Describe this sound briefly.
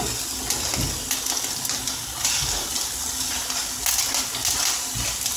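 Egg and cheese sizzling faintly in a nonstick frying pan on low heat.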